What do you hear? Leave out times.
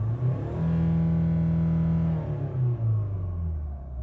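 2015 Hyundai Santa Fe engine, heard from inside the cabin, revved in Park.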